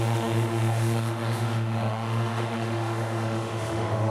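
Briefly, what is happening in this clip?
Mini speedway motorcycles racing, their engines running hard without a break, the pitch rising and falling as the riders go round the bends and down the straights.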